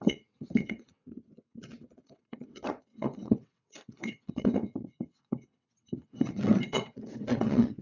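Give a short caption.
Cast iron and steel parts of an antique vise-drill-anvil combination tool being handled on a wooden workbench: an irregular run of clinks, knocks and scrapes, some with a short metallic ring.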